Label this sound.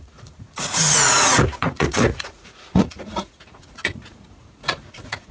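cordless screwdriver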